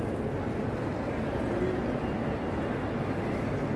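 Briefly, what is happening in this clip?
Airport terminal hall ambience: a steady low rumble with indistinct voices of people nearby.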